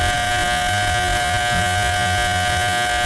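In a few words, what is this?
snooker ball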